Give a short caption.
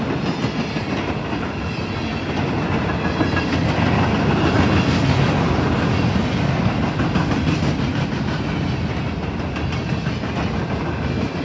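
Canadian National freight train passing close by.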